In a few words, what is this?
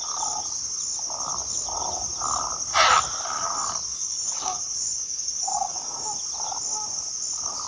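egret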